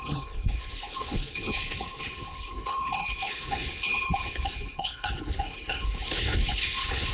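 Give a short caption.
Bells on grazing livestock clinking and clanking irregularly at several different pitches.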